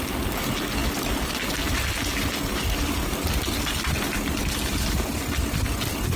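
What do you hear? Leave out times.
Bicycle riding along a paved path strewn with wet leaves: steady tyre noise and low rumble, with scattered clicks and ticks from the bike and the leaves.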